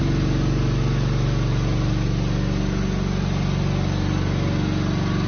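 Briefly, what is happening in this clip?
Small petrol engine of a Slanetrac HT1000 tracked mini dumper running steadily as the machine is driven along.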